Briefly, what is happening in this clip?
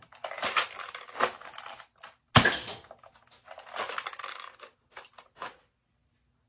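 Modified Air Warriors Tactical Storm foam-dart blaster firing: three sharp shots.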